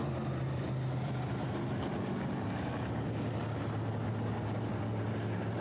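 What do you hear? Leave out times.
Semi-late model dirt-track race cars' V8 engines running hard as they lap the track: a loud, steady engine drone.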